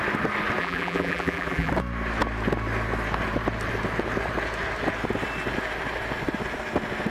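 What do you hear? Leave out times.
Street traffic heard from a moving bicycle.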